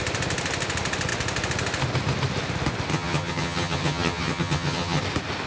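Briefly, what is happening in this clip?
Many machine guns on a firing line shooting full-auto at once: a continuous, overlapping din of automatic fire with no pauses.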